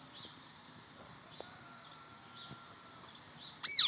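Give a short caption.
Black-throated grosbeak (bico-de-pimenta, Saltator fuliginosus) calling.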